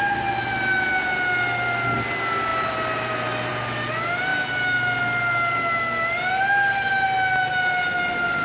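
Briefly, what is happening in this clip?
Fire engine siren on an emergency run.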